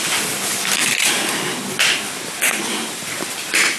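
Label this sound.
footsteps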